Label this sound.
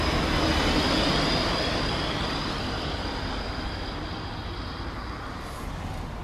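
truck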